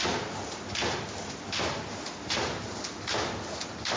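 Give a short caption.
Triplex-row paper cup die-cutting machine running.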